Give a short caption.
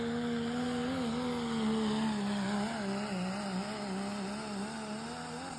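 Diesel four-wheel-drive pickup truck pulling a sled, its engine held at high revs under heavy load with a wavering pitch.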